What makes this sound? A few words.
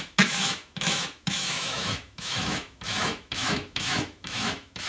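orbital sander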